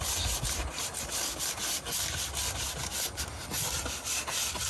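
Microfiber rag rubbing back and forth over plastic UTV trim in quick repeated strokes, about four a second, working in trim restorer.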